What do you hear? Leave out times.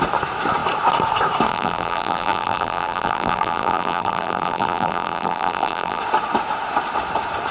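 Narrow-gauge steam railway carriage rolling along, heard from inside: a steady rumble with irregular wheel clicks and rattles.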